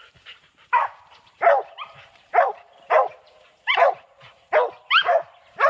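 Cur dog barking at the base of a tree in short, evenly spaced chop barks, about one every half second to second. This is the steady tree bark of a cur that has treed game.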